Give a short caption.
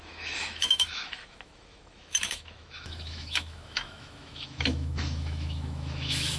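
Steel spanner clicking and clinking on the nuts around the back of an old road grader's differential as the loose nuts are checked and tightened.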